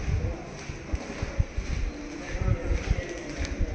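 Footsteps on a hard floor mixed with the handling thumps of a hand-held phone being carried, coming as irregular low knocks, thickest in the first couple of seconds and again near the end.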